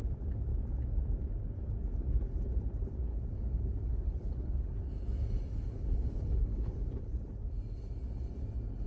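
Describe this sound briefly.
A car rolling slowly along a gravel road, heard from inside the cabin: a steady low rumble of engine and tyres on the dirt surface, with scattered faint clicks.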